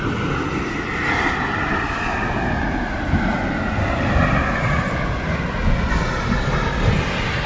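Sea surf washing and breaking against rocks, with wind buffeting the microphone. Over it a passing engine drones, its pitch slowly falling for a few seconds.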